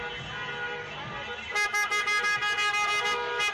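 Car horns honking in slow street traffic. Horns sound steadily at first, then from about one and a half seconds in there is a run of loud, rapid short honks.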